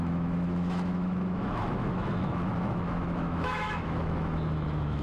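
Hyundai Accent's engine running steadily through a straight-piped exhaust with no resonator, heard from inside the cabin while driving. A vehicle horn honks briefly about three and a half seconds in.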